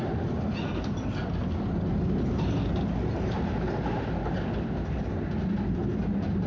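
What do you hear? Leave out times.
Konstal 105Na tram running along the track, heard from inside the car.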